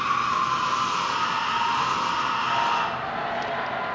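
Film soundtrack played over loudspeakers: a steady rushing noise with a faint tone slowly falling in pitch. It starts suddenly and eases slightly about three seconds in.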